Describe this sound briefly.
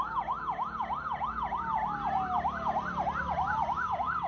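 Vehicle sirens, two at once.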